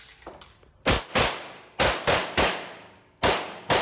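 Seven pistol shots fired in quick strings, two, then three, then two, about a third of a second apart within each string. Each shot has a long ringing echo off the concrete-block walls and low ceiling of the covered bay.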